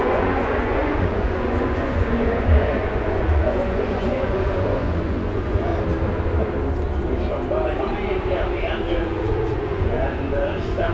Jacksons Ln, Scarborough, UK - olivers mount road racing ... 2021 ...
bob smith spring cup ... 600cc heat 1 race ... dpa 4060s to MixPre3 ...